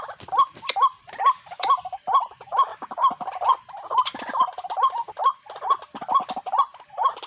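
White-breasted waterhens calling: a steady, rapid series of short rising "wak" notes, about two a second, with clicky edges.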